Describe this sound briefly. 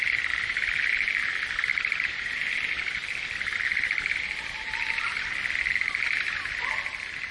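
Chorus of frogs in a flooded rice paddy calling in rapid pulsed trills.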